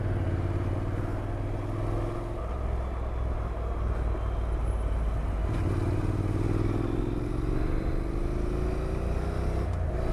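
Honda motorcycle engine and heavy wind rumble while riding, picked up by a lavalier mic close to the rider's mouth. About five and a half seconds in, the engine note climbs steadily as the bike accelerates, with a brief break near the end.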